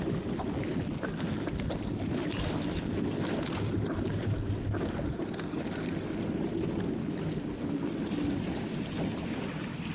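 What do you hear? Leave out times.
Wind buffeting the microphone over rushing, slapping sea water as a surfski is paddled hard through small waves, with a splash each time a paddle blade strikes and pulls through the water.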